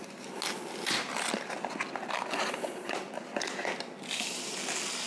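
Coarse sea salt crunching and crackling in a plastic tub as it is poured and spread over a chicken breast, in irregular clicks and crackles, giving way to a steady soft hiss about four seconds in.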